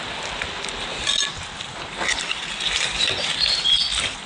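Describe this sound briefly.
Knife skinning a large raw fish fillet on a plastic cutting board: scraping and slicing as the blade works between skin and flesh, with scattered clicks and taps of the blade on the board.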